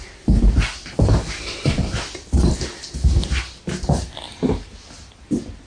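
Footsteps walking across a hardwood floor: a soft thud about every two-thirds of a second, growing fainter near the end.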